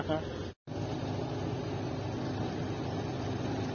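Tractor diesel engine running steadily. The sound drops out briefly just under a second in.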